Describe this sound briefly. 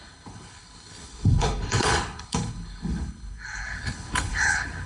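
A door latch clicking and the door knocking as it opens.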